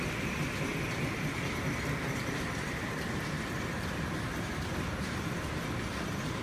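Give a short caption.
Lineshaft-driven woodworking machinery running: a steady mechanical rumble of the constantly turning line shaft, flat belts and pulleys.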